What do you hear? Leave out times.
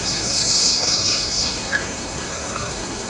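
Forest ambience.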